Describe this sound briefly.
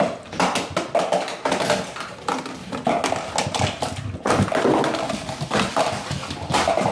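Giant Schnauzer puppies playing.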